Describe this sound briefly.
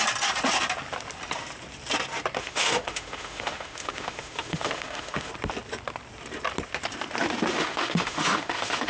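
A folding sheet-metal wood stove being unpacked from its fabric carry bag and put together, with the bag rustling and the thin metal panels clinking, knocking and scraping in irregular bursts.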